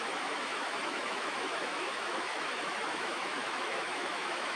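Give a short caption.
Steady rush of flowing water, an even unbroken hiss with no rise or fall.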